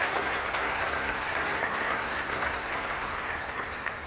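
A large crowd applauding, a dense clatter of many hands clapping that slowly fades toward the end.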